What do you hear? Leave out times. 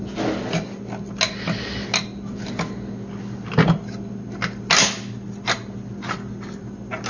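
Scattered metallic clicks and clinks of steel transmission parts being handled as the 2-4 band is worked into a 4L60E case around the input drum, with a faint steady hum underneath.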